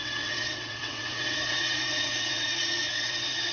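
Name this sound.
bandsaw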